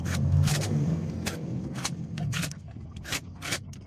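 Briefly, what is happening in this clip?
Cordless impact driver tightening motorcycle crankcase bolts.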